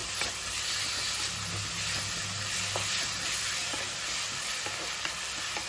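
Sliced onions and ginger-garlic paste sizzling in hot oil in a frying pan as they are sautéed, with a spatula stirring and lightly scraping the pan now and then.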